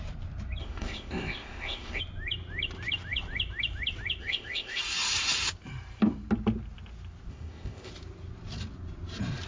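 A bird singing a fast run of repeated down-slurred chirps, about four a second, for some four seconds. Then a brief hiss about four and a half seconds in, and a sharp knock just after it, the loudest sound.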